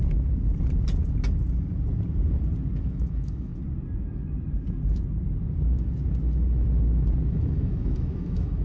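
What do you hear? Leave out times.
Car being driven, heard from inside the cabin: a steady low rumble of engine and road noise.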